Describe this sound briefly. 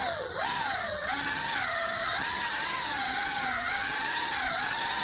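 GEPRC Cinelog 35 3.5-inch ducted cinewhoop quadcopter's brushless motors and propellers whining in flight. The pitch rises and falls with the throttle, with a few quick drops and climbs back as the pilot manoeuvres.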